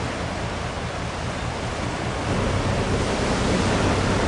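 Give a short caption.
Steady sea and wind noise, a wash of waves with wind on the microphone, over a low steady hum.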